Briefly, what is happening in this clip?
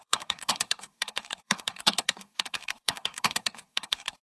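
Fast typing on a computer keyboard.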